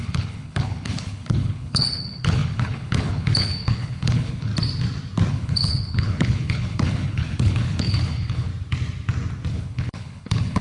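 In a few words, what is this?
basketball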